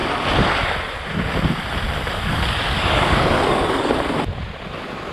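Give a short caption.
Wind buffeting the microphone of a camera carried by a moving skier, with the hiss of skis sliding and carving over groomed snow, swelling and fading with each turn.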